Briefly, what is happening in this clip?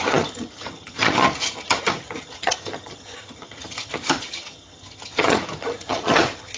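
Plastic radiator fan shroud being worked down into an engine bay: irregular knocks, clacks and scraping as it rubs against the radiator, hoses and wiring.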